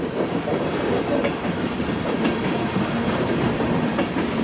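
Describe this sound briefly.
Freight train of refrigerated boxcars rolling past, steel wheels clicking over rail joints over a steady, loud rumble.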